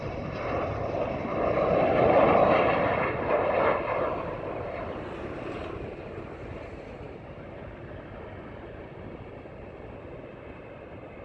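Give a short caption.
F-15 fighter's twin jet engines as it passes low on landing approach.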